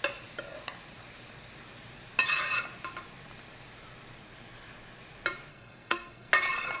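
Cooked rice being spooned with a metal slotted spoon into a hot wok of sautéing shrimp: a faint steady sizzle, with a few short knocks of the spoon against the pans and two louder bursts of sizzling and scraping, about two seconds in and near the end, as spoonfuls go into the pan.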